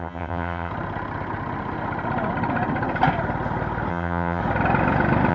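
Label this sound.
tractor engine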